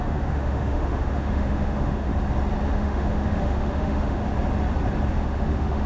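Motorcycle riding at speed: steady wind rush over the microphone with the drone of a BMW R1200GS Rallye's boxer-twin engine underneath.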